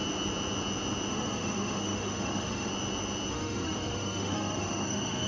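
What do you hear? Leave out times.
Hoover front-loading washing machine running its spin cycle with the drum full of soap suds.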